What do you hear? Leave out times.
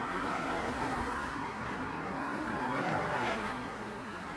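Street traffic.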